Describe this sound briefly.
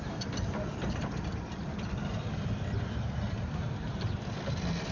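Miniature-railway passenger coaches of the 15-inch-gauge Romney, Hythe & Dymchurch Railway rolling slowly past: a steady low rumble of wheels on track with scattered clicks and knocks.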